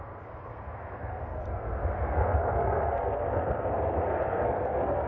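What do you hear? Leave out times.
Boeing 717's two Rolls-Royce BR715 turbofans on the landing rollout just after touchdown.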